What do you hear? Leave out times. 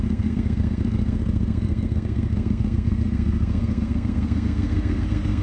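Cold start of a 2009 Ducati 1198S's 1198 cc L-twin engine.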